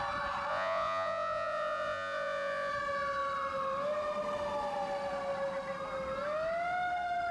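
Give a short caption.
Emergency sirens on a responding fire engine and ambulance.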